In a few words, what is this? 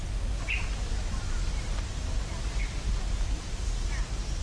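bird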